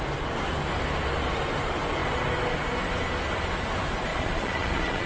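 Steady mechanical running noise of workshop machinery, an even drone without breaks.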